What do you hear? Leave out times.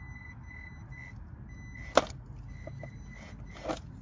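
Traxxas TRX-4M 1/18 mini crawler, fitted with Injora underdrive gears, crawling over rocks. Its motor and gears give a high whine that comes in quick short pulses as the throttle is feathered.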